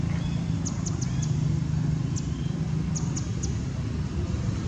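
A low steady rumble, with short high chirps repeating above it in small groups of two or three.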